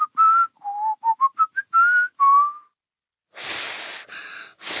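Whistling through pursed lips: a short tune of about ten quick, clear notes stepping up and down. About a second after it ends come two or three breathy puffs of air with no tone, a failed attempt at whistling.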